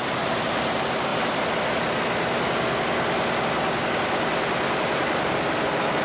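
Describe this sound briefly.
Winkler+Dunnebier 527 GSV.38 envelope folding machine running, a steady dense mechanical rattle with a fast even rhythm.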